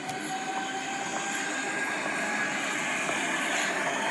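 Paper cutout train cars being slid across sheets of paper on the floor: a steady rushing scrape that grows slowly louder.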